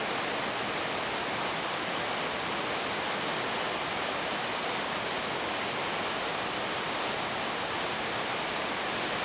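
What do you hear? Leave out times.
Rushing water of the Cola de Caballo mountain waterfall and the rocky stream below it, a steady, loud roar that doesn't change. The flow is high with spring snowmelt.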